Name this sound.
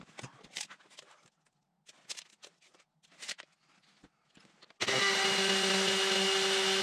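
drill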